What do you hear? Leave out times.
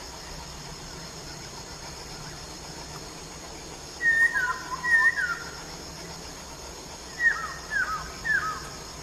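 Black-throated laughingthrush singing: four phrases of loud, clear whistles, each note gliding down in pitch.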